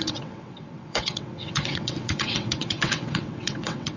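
Typing on a computer keyboard: a quick run of key clicks, a pause of under a second, then steady typing again.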